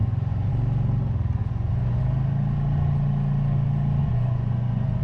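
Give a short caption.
Honda off-road vehicle's engine running continuously under way on a dirt trail, its pitch shifting up and down with the throttle.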